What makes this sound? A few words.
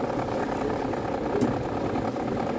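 machine hum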